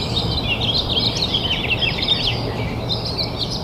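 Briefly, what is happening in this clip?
Small birds chirping over a steady low city hum.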